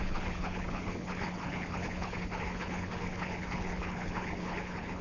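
Steady open-water background noise on a boat, mostly wind and water, with a constant low hum running under it. No single event stands out.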